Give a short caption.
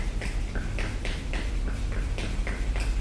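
Shock pump being worked by hand to inflate the air spring of a suspension fork.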